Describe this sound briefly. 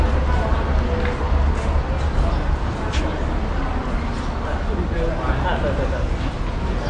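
Voices of people talking in the background, not close enough to make out, over a steady low rumble, with a few faint clicks.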